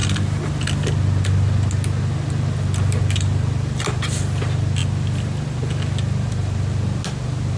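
Light, irregular clicks and taps of a Take Your Pick tool and fingertips working small adhesive strips on a cardstock tab, over a steady low hum.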